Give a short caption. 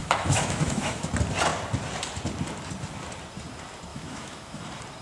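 Hoofbeats of a ridden horse on soft sand arena footing.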